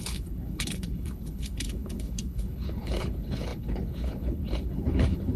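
Crisp churros being bitten and chewed: a run of short, irregular crunches over a faint low hum.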